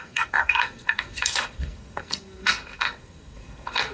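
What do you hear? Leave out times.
A suction car phone mount and its plastic packaging being handled during unboxing: a run of crinkles and sharp plastic clicks.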